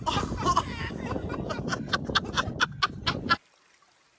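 Wind buffeting a phone's microphone outdoors, with a person's voice and a quick run of sharp clicks; it all cuts off suddenly about three and a half seconds in, leaving near silence.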